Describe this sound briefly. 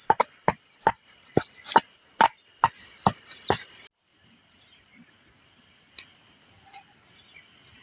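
Pestle pounding in a mortar.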